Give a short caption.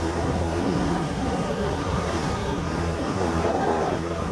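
Hydramac 2650D skid steer's four-cylinder diesel engine running steadily as the machine drives and turns.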